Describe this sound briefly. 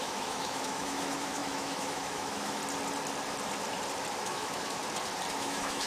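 DAMA HDC-1640 high-speed CNC drilling center drilling a metal plate under flood coolant: a steady rush of coolant spray and cutting noise, with a steady high hum.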